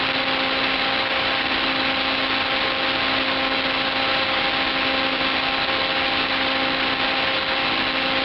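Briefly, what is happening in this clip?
Steady electrical hum over an even hiss, unchanging throughout: the noise of the analog FPV video link's audio channel.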